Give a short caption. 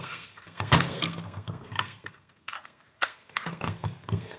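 Irregular clicks, taps and light scraping as a small screwdriver drives screws into a satellite receiver's thin metal case and the case is handled on the workbench.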